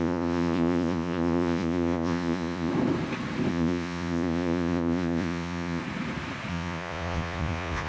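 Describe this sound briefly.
Gusty storm wind blowing across the microphone.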